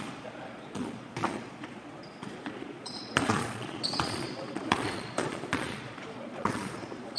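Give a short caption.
A basketball bouncing again and again on a hardwood gym floor, with short high-pitched sneaker squeaks as players cut and stop, all echoing in a large hall.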